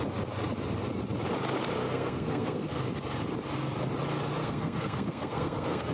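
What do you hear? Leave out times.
Motorcycle engine running steadily at low cruising speed, heard from on board the bike with road and wind noise over it.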